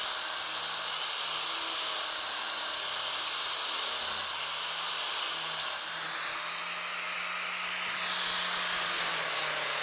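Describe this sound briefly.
Handheld angle grinder running continuously with a high motor whine, its abrasive disc grinding steel tubing to strip powder coat and round off sharp edges.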